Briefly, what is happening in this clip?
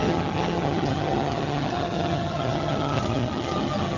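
A JR Central 373 series electric multiple unit, nine cars long, running through a station without stopping.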